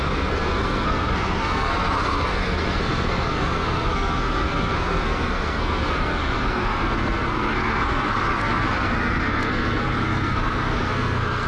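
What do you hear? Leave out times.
Motorcycle engine running under steady riding, with a rushing wind and road noise over it.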